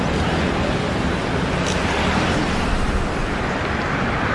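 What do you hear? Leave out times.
Road traffic noise: engines of passing cars and motorcycles running over a steady rush of road noise.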